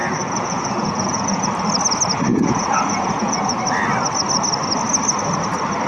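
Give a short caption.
Insects trilling without a break in a high, rhythmic run of pulsed chirps, with a few faint short bird calls lower down.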